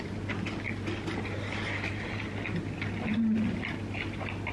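Two people chewing a toasted sub sandwich close to the microphone: soft, irregular wet mouth clicks and smacks. There is a brief low hummed "mm" about three and a half seconds in.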